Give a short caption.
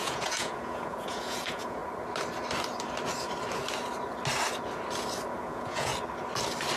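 Plastic knife scooping thick white paste from a plastic tub and stirring it in a plastic bowl: soft scrapes and scattered sharp clicks of plastic on plastic.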